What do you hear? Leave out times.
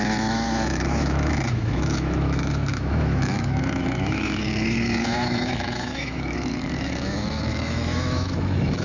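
Dirt bike engines running on the move, pitch rising and falling again and again with the throttle, mixed with frequent short knocks and rushes of noise.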